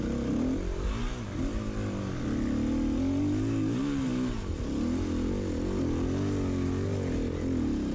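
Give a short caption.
KTM EXC-F 350 single-cylinder four-stroke enduro bike engine revving hard, its pitch rising and falling with the throttle.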